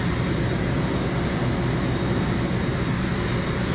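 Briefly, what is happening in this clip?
Haas CNC vertical machining centre cutting with flood coolant spraying inside its enclosure, heard over the steady hum of a shop full of running CNC mills. It is a loud, even hiss and hum with a faint high whine.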